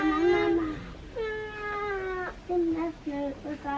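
Infant screaming and crying in a run of wailing cries, the longest held about a second before it breaks off.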